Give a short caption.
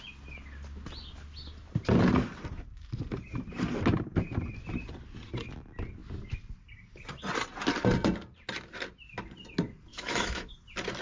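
Irregular knocks, thunks and clatter.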